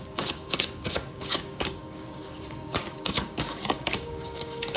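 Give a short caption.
A deck of oracle cards being shuffled by hand.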